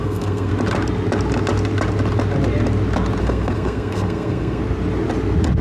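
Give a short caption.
A screwdriver is working screws out of a hard plastic display base, making scattered light clicks and scrapes of metal on plastic over a steady background hum.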